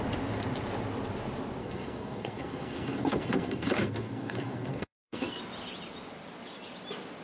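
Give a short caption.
Steady rumble inside a pickup truck's cabin as it rolls in and stops.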